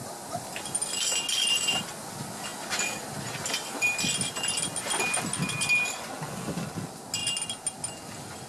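Small metal chimes tinkling in short, irregular jingles, several times over, the loudest about one and a half seconds in and again about six seconds in.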